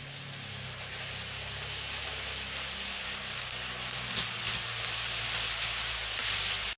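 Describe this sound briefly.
Model trains running on an HO/N scale layout: a steady whirr and rumble of small electric motors and wheels on track.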